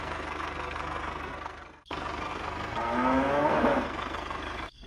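Tractor engine running steadily, broken by two brief cut-outs, about one and a half seconds in and again near the end. A cow moos once about two and a half seconds in, over the engine.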